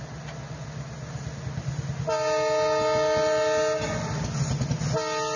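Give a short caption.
WDP4D diesel locomotive sounding its horn in three long blasts and a short toot as it approaches, its engine drone building.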